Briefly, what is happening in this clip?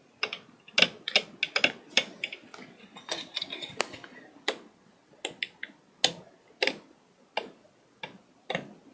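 Rubber bands clicking and snapping off the clear plastic pegs of a Bandaloom as the chain of a single bracelet is pulled up off the loom.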